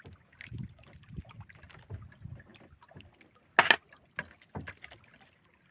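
Hands and pliers working a hook out of a caught fish: faint scattered clicks and rustles, with one sharp loud knock about three and a half seconds in.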